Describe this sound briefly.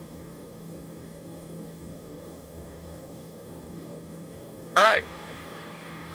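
Steady drone of a TBM 910 turboprop's cabin noise in flight, with a constant low hum, heard inside the cockpit.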